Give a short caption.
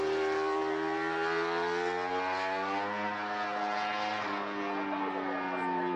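Honda RC213V MotoGP bike's 1000 cc V4 engine running hard as the bike passes close and rides away through a bend.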